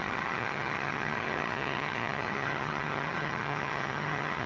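HO scale model freight train rolling past on the layout: a steady running noise of the cars' wheels on the track.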